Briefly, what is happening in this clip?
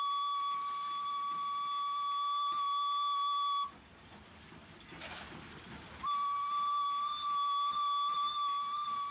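Steam locomotive whistle of a WP-class 4-6-2, heard loud from the footplate. It sounds one steady high note in three blasts.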